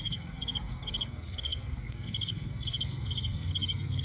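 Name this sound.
cricket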